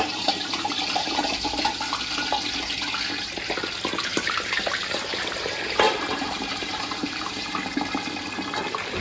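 Skin-on pork belly deep-frying in hot oil in a lidded wok: a steady, dense sizzle with scattered pops and crackles.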